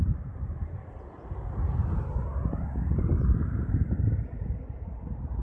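A passing vehicle: a low rumble that swells over a couple of seconds to a peak around the middle and then fades.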